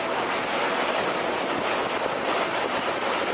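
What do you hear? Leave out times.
Steady rush of water and wind heard from aboard a moving passenger boat, with a faint steady engine hum underneath.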